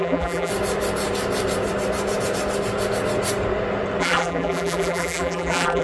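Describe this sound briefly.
Light, quick back-and-forth strokes of a sanding stick on the glued seam of a plastic 1/25-scale model car tire, smoothing the raised seam.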